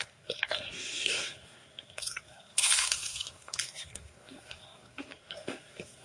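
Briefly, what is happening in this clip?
A person biting into and chewing a flaky pastry, in irregular bursts of chewing with short pauses between.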